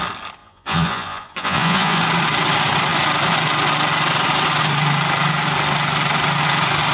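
Electric mixer-grinder jug of mint, coriander, green chillies and garlic being run: two short pulses, then a steady run of about six seconds that cuts off suddenly. Without water the mixture is too thick to grind properly.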